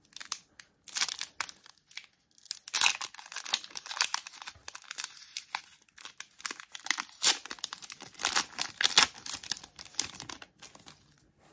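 Trading-card pack wrapper being torn open and crinkled, a run of irregular crackling and rustling that dies away about a second before the end.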